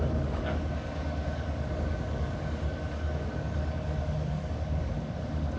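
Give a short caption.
Freight train cars rolling slowly past on curved track.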